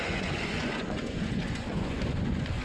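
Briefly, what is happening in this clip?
Mountain bike ridden fast down a dirt singletrack.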